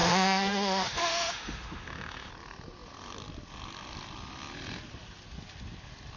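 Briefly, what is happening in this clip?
A racing motorcycle's engine revving hard as the bike passes close on a snow track, its pitch rising and falling with the throttle.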